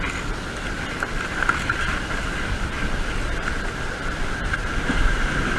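Wind rumbling on the camera microphone over water washing against jetty rocks, with a steady thin high hiss and a few light clicks of handling.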